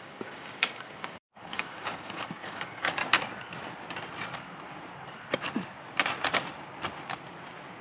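Dry leaf litter and twigs crackling in scattered, irregular clusters of small clicks, the sound of someone moving and searching through the forest floor.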